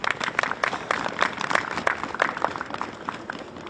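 Audience applauding: a run of many irregular hand claps that starts at once and thins out over the last second or so.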